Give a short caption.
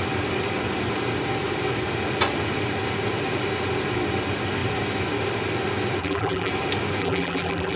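Steady noise of seafood cooking in a covered steel wok on the stove, with a few small pops.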